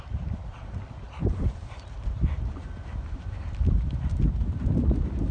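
Hoofbeats of a horse cantering on dirt arena footing, dull thuds in an uneven rhythm, growing louder toward the end as it comes up to a jump.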